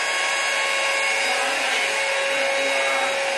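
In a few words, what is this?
vacuum cleaner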